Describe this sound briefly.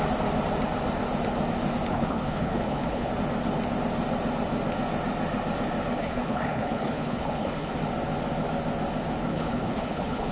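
Diesel locomotive engine, just started, running steadily.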